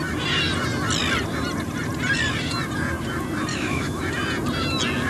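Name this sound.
bird colony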